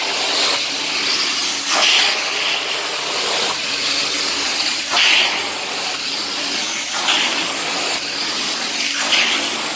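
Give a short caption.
Carpet extraction wand running.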